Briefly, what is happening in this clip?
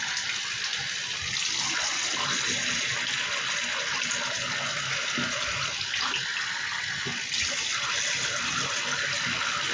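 Bathroom sink tap running steadily while cold water is used to wash a face.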